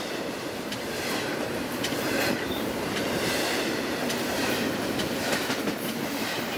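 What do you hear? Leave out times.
Double-stack intermodal container train passing close at speed: a steady rumble and rattle from the loaded well cars, with wheels clicking and knocking over the rail joints again and again.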